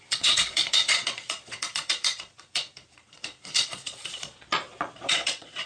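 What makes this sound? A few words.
drill press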